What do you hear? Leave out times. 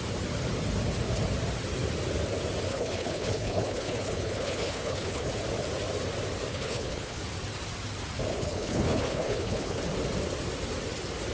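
Steady rain.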